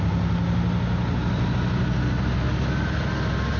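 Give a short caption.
EMD 12-710G3C-EC diesel prime mover of an F59PHI locomotive powering up.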